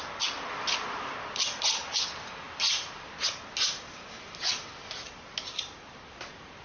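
Palette knife scraping and dabbing thick acrylic paint onto a taped-down painting surface: a quick, irregular series of short scrapes, about two a second.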